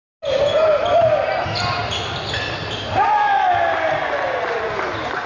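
Basketball bouncing on a hardwood gym floor, a few sharp bounces around the middle, with gliding sneaker squeaks and voices on the court.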